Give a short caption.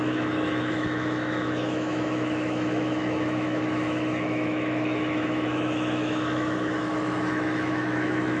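Boat engine running steadily at one constant pitch, with a rushing hiss over it.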